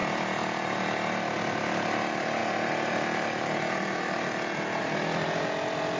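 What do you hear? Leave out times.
Wards 7 hp outboard motor, an Eska-built unit with a Tecumseh two-stroke engine, being pull-started.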